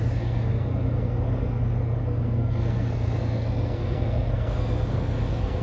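Steady drone of a light aircraft's piston engine and propeller, heard inside the cockpit, with a strong low hum.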